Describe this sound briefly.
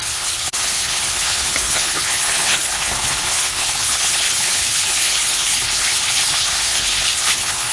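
Bean sprouts, carrot strips and chive pieces sizzling steadily in hot oil in a wok as they are stir-fried, with a few short knocks and scrapes of the wooden spatula against the pan.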